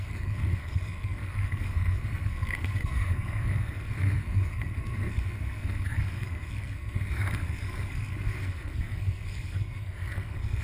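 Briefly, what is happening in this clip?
Wind buffeting the microphone and water rushing past a kiteboard skimming over the sea, with a steady low rumble.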